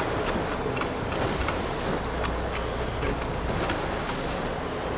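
Steady low rumble of a fishing boat at sea, with a scatter of light, irregular clicks and ticks over it.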